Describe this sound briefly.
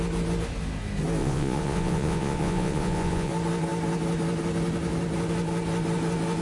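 Swapped V8 engine of an FSO Polonez held at steady high revs during a burnout, tyres spinning and smoking.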